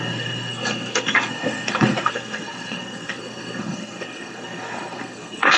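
Mostly near silence with a few faint ticks from an oracle card deck being handled, then one brief, sharper card noise near the end as a card is drawn and held up.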